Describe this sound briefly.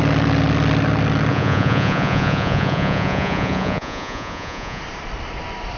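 Motorboat engines running steadily as boats pass close by.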